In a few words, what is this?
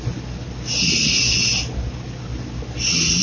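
breathing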